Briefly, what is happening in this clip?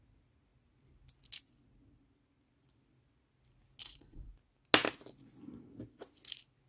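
Hong Kong ten-cent coins clinking together as they are handled and sorted one by one.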